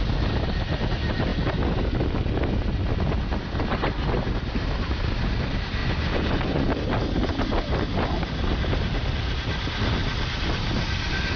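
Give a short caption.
Steady wind rush on the microphone of a Husqvarna supermoto riding at speed, with the bike's engine running underneath.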